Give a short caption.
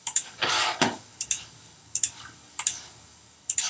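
A computer mouse clicking at irregular intervals, about six clicks, several of them doubled, each click placing the next node of an outline traced in a map editor.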